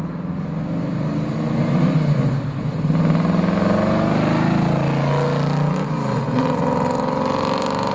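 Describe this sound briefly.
1969 Camaro's 377-cubic-inch V8 accelerating on the road, heard through ceramic-coated headers and dual exhaust.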